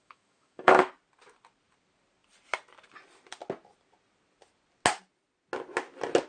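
Hard plastic clicks and knocks from a plastic ink pad case and a clear acrylic stamping block being handled, pressed together and set down on a cutting mat. They come in separate clusters, the loudest about a second in and again about five seconds in.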